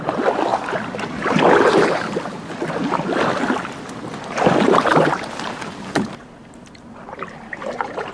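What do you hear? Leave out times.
Kayak paddle strokes in calm water.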